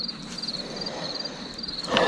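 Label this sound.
cricket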